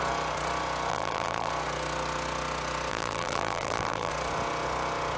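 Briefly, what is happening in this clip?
Hydraulic log splitter's engine running steadily while the ram is worked to push ash rounds through a four-way wedge, its note changing a few times as the ram is cycled.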